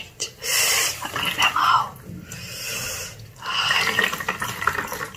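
A towel soaked in hot water being wrung out by hand, with water faintly dripping and trickling off it in two spells.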